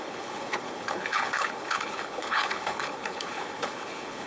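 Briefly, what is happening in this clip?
Irregular clicks and clatter from handling small tools and hard plastic: screwdriver bits taken from a plastic tool case, and a plastic game console picked up and turned over. The clicks come singly and in short bunches.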